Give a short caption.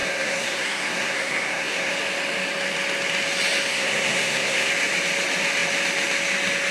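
Dyson vacuum cleaner running steadily with a constant whine over a rush of air, its suction powering a LEGO vacuum engine.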